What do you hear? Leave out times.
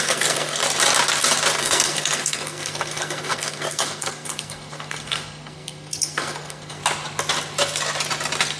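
Aluminium foil being crumpled and squeezed by hand: a continuous, dense crinkling crackle of many sharp clicks. A steady low hum runs underneath.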